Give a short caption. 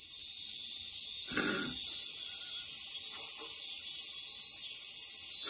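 A dense chorus of cicadas singing as one unbroken high buzz.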